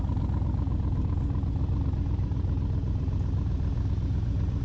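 An engine running steadily at idle, a continuous low rumble with a fast, even pulse.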